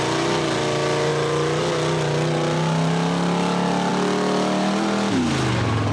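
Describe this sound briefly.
Mud-racing super truck's engine running hard at high revs with a nearly steady pitch.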